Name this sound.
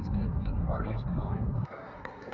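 car, footsteps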